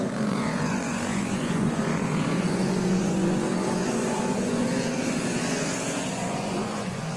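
A pack of racing motorcycles passing one after another at speed, the engine note rising and falling as each bike goes by.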